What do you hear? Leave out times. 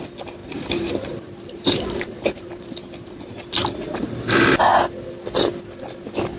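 Close-miked chewing and biting of Maggi masala noodles eaten by hand, with occasional crunchy bites, coming in scattered bursts with quiet stretches between. A faint steady hum lies underneath.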